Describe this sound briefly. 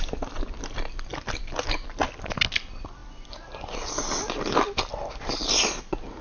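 Close-up eating sounds: biting into and chewing large steamed buns stuffed with glass noodles, full of small clicks from the mouth and food.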